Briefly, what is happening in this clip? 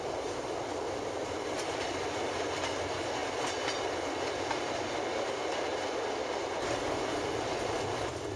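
Narrow-gauge passenger train running, heard from inside an open-sided carriage: a steady rumble with the clickety-clack of the wheels on the rails.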